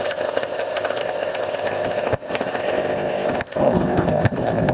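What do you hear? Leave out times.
Electric dirt bike riding on a wet street: wind rushing over the microphone, with the motor's whine rising steadily in pitch as the bike picks up speed.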